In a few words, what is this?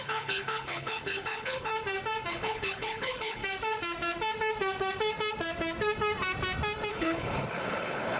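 bus horn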